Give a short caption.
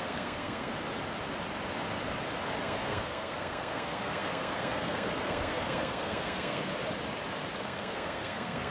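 Sea surf breaking and churning against rocks: a steady, loud rush of water with no let-up.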